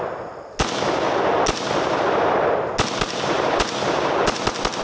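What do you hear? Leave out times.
AK-pattern rifle firing a full magazine.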